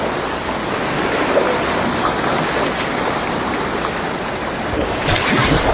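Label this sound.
river water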